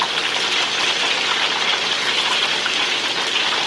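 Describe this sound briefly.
Menbosha (shrimp toast) deep-frying in hot oil: a steady sizzle.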